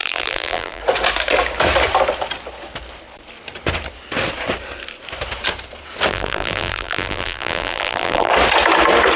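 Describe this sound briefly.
A dead standing tree being pushed over and pulled down by hand: a series of wood cracking and breaking noises as the trunk snaps and scrapes down through neighbouring branches.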